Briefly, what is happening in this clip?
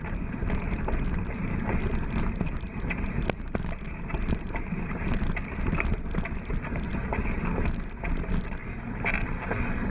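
Mountain bike rolling over a dirt forest trail: steady wind rumble on the microphone, with frequent clicks and rattles as the bike goes over bumps.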